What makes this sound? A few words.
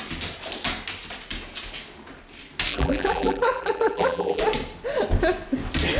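dog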